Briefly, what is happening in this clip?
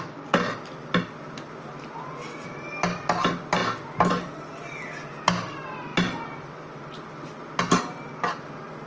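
Metal spoon and fork clinking and scraping against a plate while eating, in irregular sharp clinks, some ringing briefly, over a steady low hum.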